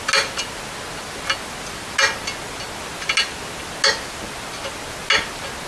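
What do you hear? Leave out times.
Sharp metallic clicks of a screwdriver tip against the needle rollers and race of a needle bearing as the last needle is forced into place: about seven irregular clicks with fainter ticks between.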